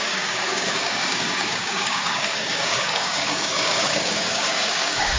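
Model steam locomotive and coaches running along the layout track: a steady hiss of wheels and motor with faint light ticking.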